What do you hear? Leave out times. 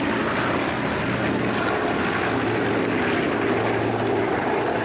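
Formation of WWII piston-engined warbirds, among them a twin-tailed B-25 Mitchell bomber and a P-51 Mustang, flying overhead.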